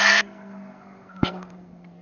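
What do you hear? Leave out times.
1994 Toyota Corolla doing donuts: the engine revs high and steady while the tyres squeal.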